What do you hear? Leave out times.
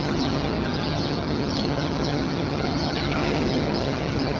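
Steady hubbub of a large crowd of pilgrims walking around the Kaaba in tawaf, an even wash of distant voices and movement, with many short high ticks or chirps over it.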